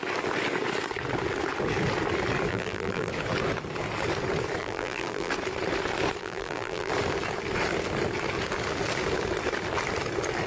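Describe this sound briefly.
Nordic tour skates scraping and gliding over clear lake ice, a continuous rushing hiss with a steady hum underneath.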